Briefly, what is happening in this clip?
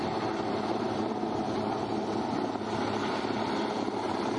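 Westland Sea King helicopter hovering, its rotor and turbine engines making a steady, loud drone with no break or change.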